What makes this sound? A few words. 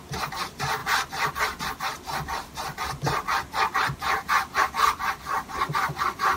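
paintbrush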